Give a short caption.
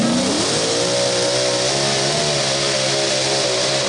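Mini rod pulling tractor's engine idling.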